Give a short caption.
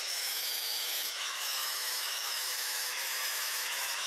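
Electric sander running steadily against a forged steel axe head, grinding at the hard forge scale.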